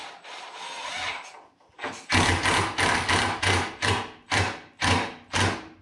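Cordless impact driver driving a screw into a wooden ceiling. It spins the screw in for a moment, then hammers it home in a string of short bursts, about two a second.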